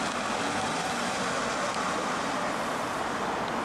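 Steady background noise of distant road traffic, even and unbroken, with no distinct events.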